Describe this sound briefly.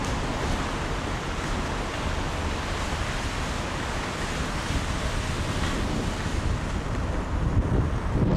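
Steady rushing road and wind noise of a car driving, heard from inside the car.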